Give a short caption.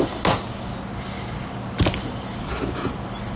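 A handful of sharp clicks from a computer mouse being handled and clicked on a desk.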